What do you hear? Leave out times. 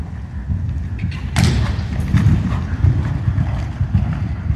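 Horse's hoofbeats on a sand arena surface as it canters, over a steady low rumble.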